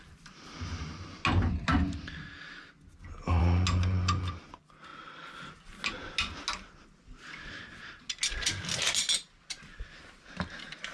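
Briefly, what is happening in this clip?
Hand tools and metal fittings clicking, clanking and scraping during work on a furnace gas valve.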